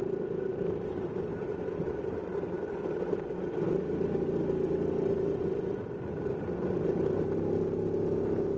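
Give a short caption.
A vehicle's engine running steadily while driving along a wet gravel road.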